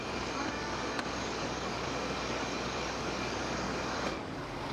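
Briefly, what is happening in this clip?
Truck engine running steadily while under way on a tow.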